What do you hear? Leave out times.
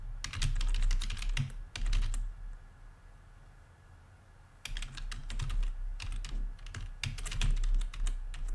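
Typing on a computer keyboard: bursts of rapid key clicks broken by short pauses.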